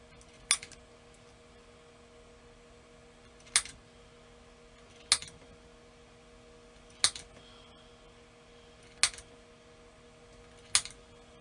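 Spring-loaded automatic center punch firing into wood seven times, a sharp snap every two seconds or so. It is set to low pressure, so each strike only makes a small dent to mark a tack hole.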